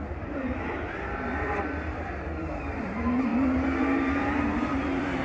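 Porsche 911 GT3 Cup race cars' flat-six engines running at low revs as the cars roll slowly past, the engine note wavering with the throttle. The sound grows louder, with a swell about halfway through.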